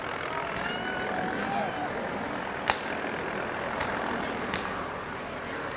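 Steady outdoor crowd noise with faint distant voices, and one sharp smack about three seconds in: a strike landing on a held striking pad during a knee-and-elbow demonstration.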